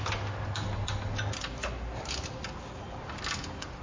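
Torque wrench with socket tightening the U-bolt nuts on a truck's rear axle: irregular sharp metallic clicks and clinks from the wrench's ratchet and the socket on the nuts. A low steady hum stops about one and a half seconds in.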